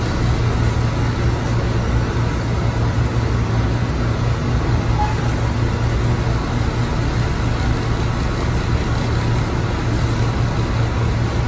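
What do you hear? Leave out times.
Inside an M3A electric railcar: a steady low hum from the car's equipment.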